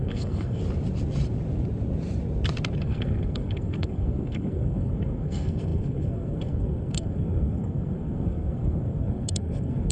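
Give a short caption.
Typing on a computer keyboard.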